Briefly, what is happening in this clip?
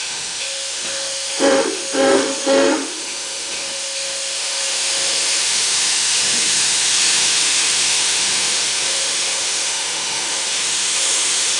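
Standing steam locomotive CN 7470, an 0-6-0 switcher, hissing steam.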